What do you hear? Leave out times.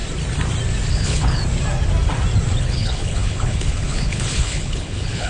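Outdoor farm ambience: small birds chirping in short repeated calls over a low steady wind rumble on the microphone.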